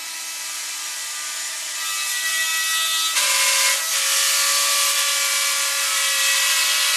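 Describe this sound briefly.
Full House Machinery 484-CNC machine running a cycle.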